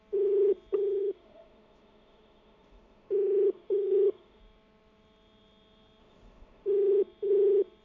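Telephone ringback tone on an outgoing call, the Indian double-ring cadence: three double rings about three and a half seconds apart over a faint steady line hum. The called phone is ringing and has not yet been answered.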